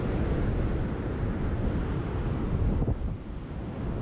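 Wind buffeting the camera microphone over the wash of ocean surf, a steady rushing noise heaviest in the low end; the wind eases for about a second a little past two and a half seconds in.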